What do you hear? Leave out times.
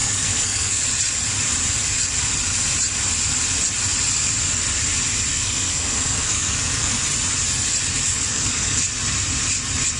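Cobbler's shoe-finishing machine running steadily, a low motor hum under a high hiss, while a shoe's sole is held against its sanding band to break the old sole stitches and sand the heel nails flat.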